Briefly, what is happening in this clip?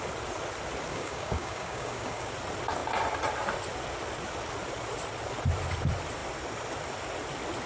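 Steady rush of a creek.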